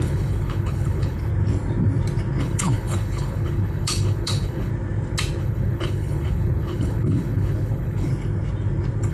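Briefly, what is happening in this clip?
Close-up chewing and biting of fried shrimp tempura, with many short crisp clicks and mouth smacks scattered throughout, over a steady low hum.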